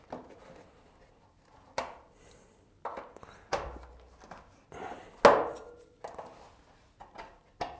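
Studded fat-bike tyre being worked onto its rim by hand, its rubber and bead knocking and thumping against the rim. About nine sharp knocks come at irregular intervals, the loudest about five and a half seconds in.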